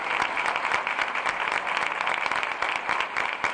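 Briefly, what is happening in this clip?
A large crowd applauding steadily, a dense, continuous patter of many hands clapping.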